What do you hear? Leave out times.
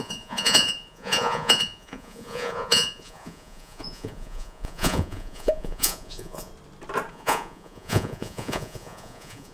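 Glassware clinking and knocking as it is handled and set down during bar opening prep: irregular clinks, a few ringing briefly, with duller knocks between.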